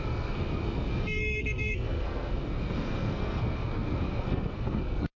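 Motorcycle riding along a road, engine running under a steady rush of wind noise. About one and a half seconds in, a horn sounds once for a little over half a second.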